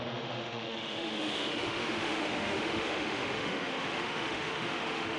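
Racing motorcycles passing at speed on the circuit, their engines loud and at high revs. The sound swells about a second in and stays loud.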